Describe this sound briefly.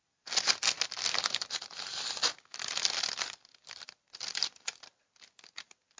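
Plastic Lego pieces of a burr puzzle being handled and fitted together: irregular bursts of rattling, scraping and clicking as the parts slide against one another, broken by short silent pauses.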